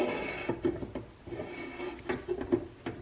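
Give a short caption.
Steel axle rod being worked through the holes of a painted pressed-steel toy-car chassis: metal-on-metal scraping and squeaking, with several sharp clicks and knocks.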